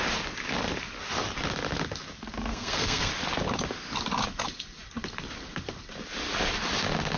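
Irregular rustling and shuffling with scattered light clicks from people moving and handling fishing gear.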